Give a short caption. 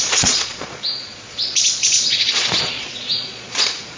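Small forest birds chirping and twittering with quick, high notes.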